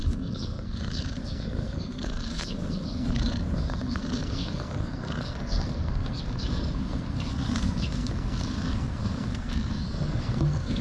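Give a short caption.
Brown tabby-and-white cat purring steadily while being stroked, with a few scattered sharp ticks.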